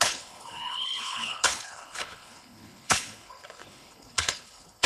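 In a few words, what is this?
knocks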